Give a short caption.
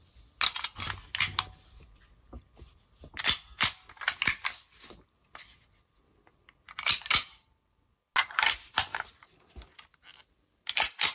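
Sharp metallic clicks and clacks of pistols being handled and reloaded, magazines seated and slides or bolts worked.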